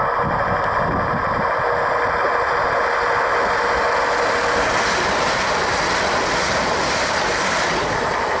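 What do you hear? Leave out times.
Siemens Desiro electric multiple unit (OSE class 460) approaching and passing at speed.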